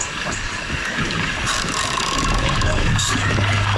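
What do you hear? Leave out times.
A baitcasting reel being wound in.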